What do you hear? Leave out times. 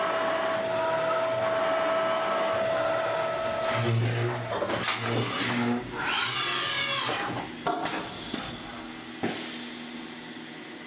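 Haas HS-1RP horizontal machining center moving its axes, its telescoping way covers squealing in several drawn-out squeaks that rise and fall in pitch over the machine's steady hum. The squeal comes from the way covers, which the owner says make a little noise but work fine and are not a fault in the machine.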